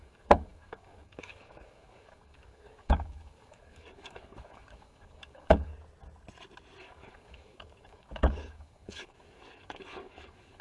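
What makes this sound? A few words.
chicken feeder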